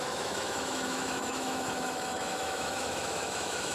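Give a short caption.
Small electric motor winding in a winch cable, running steadily under load as it hauls an aluminium boat's bow up into a pickup bed.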